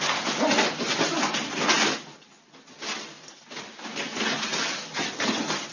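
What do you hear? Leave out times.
A large dog food bag crinkling and rustling as puppies wriggle in and around it, with faint puppy whimpers.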